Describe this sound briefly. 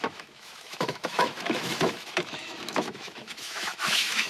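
Wooden boards and boxes being shifted and knocked about in a snowy woodpile or shed.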